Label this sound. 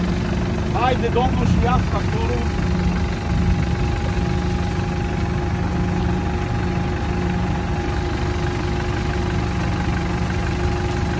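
tractor engine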